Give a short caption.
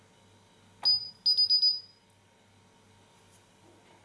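Paradox alarm LCD keypad beeping as its keys are pressed.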